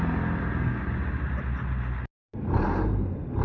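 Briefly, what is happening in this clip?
Diesel pickup engine revving hard, its pitch rising and falling, during a smoky burnout.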